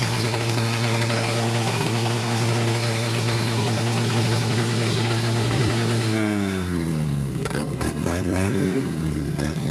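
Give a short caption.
V-twin cruiser motorcycle engine revved while standing: it idles.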